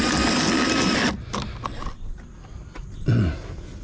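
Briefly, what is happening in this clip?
Electrical wires on a fish tape being pulled hand over hand through PVC conduit.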